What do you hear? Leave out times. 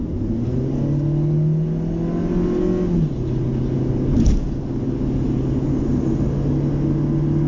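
A moving car's engine and road rumble.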